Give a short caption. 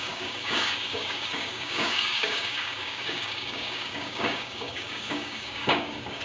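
A metal spoon stirring and scraping chunks of goat intestine through a sizzling masala in a wok-style pan, with a steady hiss of frying and scattered scrapes and clinks of the spoon against the pan.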